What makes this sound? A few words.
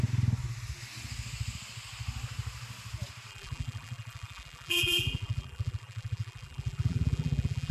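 motorcycle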